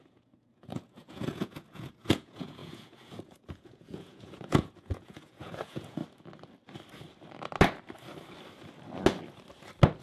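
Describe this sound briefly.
Shipping package being opened by hand: packaging crinkling and tearing, with several sharp snaps along the way.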